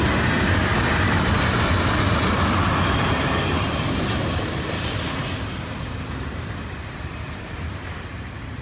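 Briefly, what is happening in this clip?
Freight train of double-stack intermodal well cars rolling over a grade crossing, wheels clacking on the rails in a steady run.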